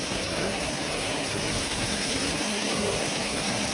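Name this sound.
flowing water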